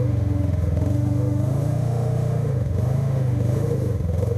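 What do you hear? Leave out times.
Polaris RZR 1000 side-by-side's twin-cylinder engine running at low speed and being revved up and down over and over as it crawls over rocks, with a couple of sharp knocks.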